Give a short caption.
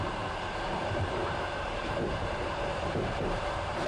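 Passenger train running at speed, heard from aboard: a steady rumble and rush of wheels on the rails.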